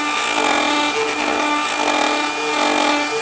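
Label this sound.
die grinder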